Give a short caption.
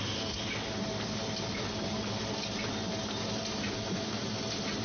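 Ryobi 3302H two-colour offset printing press running at speed.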